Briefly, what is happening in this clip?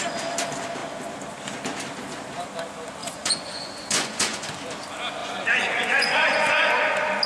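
Futsal ball being kicked and bouncing on a hard indoor court, a run of sharp thuds that echo in the hall. Voices shout over it in two longer stretches, about a fifth and half way through.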